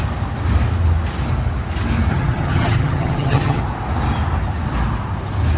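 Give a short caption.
Double-stack intermodal freight cars rolling past on the rails.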